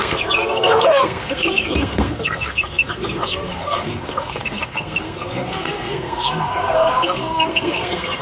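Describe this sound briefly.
Chickens: a flock of chicks peeping in many short high chirps.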